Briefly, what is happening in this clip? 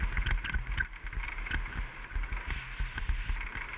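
Wind buffeting the microphone as a low rumble, over a steady hiss and scrape of edges carving packed snow on a fast downhill run.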